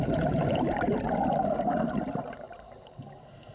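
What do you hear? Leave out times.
Scuba regulator exhaust heard underwater.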